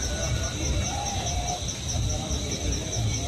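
Crickets chirping in a high, fast, evenly pulsing trill, over a low rumble, with a short rush of noise near the end.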